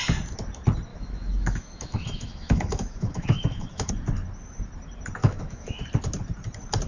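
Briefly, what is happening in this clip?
Typing on a computer keyboard: an irregular run of key clicks as a short message is typed.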